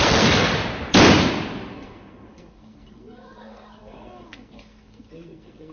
Musket shots
gun, Musket, shots